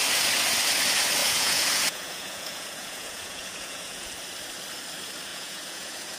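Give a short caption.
Water falling over rocks in a small waterfall, a steady loud rushing splash.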